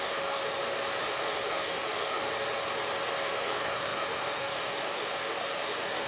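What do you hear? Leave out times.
2008 Dyson DC25 Animal upright vacuum cleaner running steadily: an even rush of air with a steady high whine.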